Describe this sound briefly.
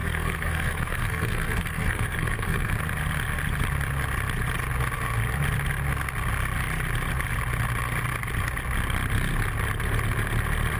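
Dual-sport motorcycle engine running while riding a dirt road, its pitch dipping and rising a few times with the throttle, over a steady rushing noise.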